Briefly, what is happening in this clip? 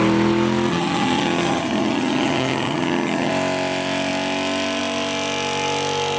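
Car engines revving hard and held at high revs during burnouts, the pitch rising and falling, with spinning tyres and crowd voices mixed in.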